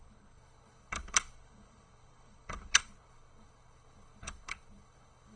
Sound effects > Other mechanisms, engines, machines
MECHClik-Blue Snowball Microphone Portable CD G Karaoke Player, Power Button, Press, On, Off Nicholas Judy TDC
A portable CD-G karaoke player power button being pressed on and off.
karaoke-player, portable, press, off, foley, Blue-Snowball, cd-g, button, power, Blue-brand